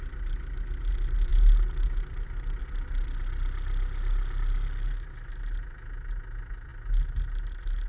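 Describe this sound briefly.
Land Rover Discovery driving along a lane, its engine running with road rumble.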